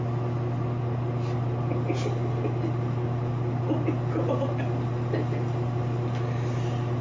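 Steady low hum in a small room, with a few faint clicks and a brief faint voice-like murmur about halfway through.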